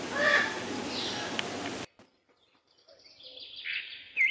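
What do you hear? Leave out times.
Parrots and other aviary birds chirping and calling in a dense chorus, with short repeated calls. The sound comes in several stretches that cut in and out abruptly.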